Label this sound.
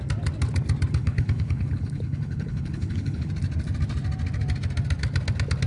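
engine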